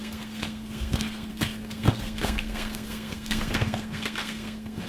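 Irregular light knocks and clicks of handling as a large padded camera bag is worn and shifted on the back, its straps and fittings knocking, over a faint steady low hum.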